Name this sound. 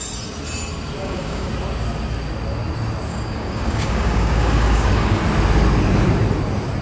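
vehicle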